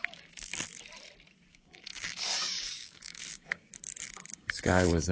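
Spinning reel's drag clicking and buzzing as a hooked bass pulls line against it, with scattered clicks early and a longer buzz about two seconds in. The drag is not set right: 'all screwy'.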